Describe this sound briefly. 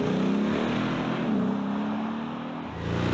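Mercedes G-Class engine accelerating hard, its pitch climbing, dropping at an upshift and climbing again.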